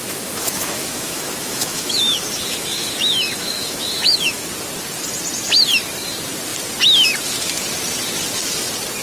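About five short, high chirps, each sliding down in pitch, spaced roughly a second apart, over a faint steady outdoor hiss.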